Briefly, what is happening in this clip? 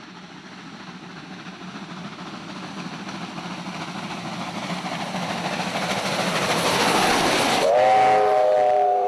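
Victorian Railways R-class 4-6-4 steam locomotive R707 approaching with a train of carriages.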